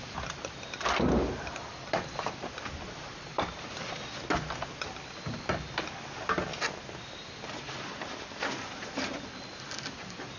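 Scattered knocks and clanks of a person climbing an aluminium extension ladder, boots and hands striking the rungs. There is one louder thump about a second in, then a dozen irregular knocks over the next several seconds.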